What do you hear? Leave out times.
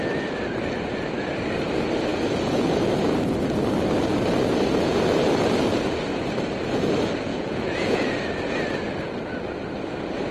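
Motorbike on the move, heard through a bike-mounted action camera.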